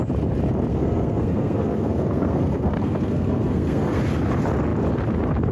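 Strong wind buffeting the phone's microphone: a loud, steady, low rumbling noise.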